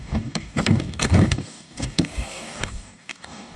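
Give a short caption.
Irregular knocks and clicks of a fishing rod and gear being handled in a plastic kayak.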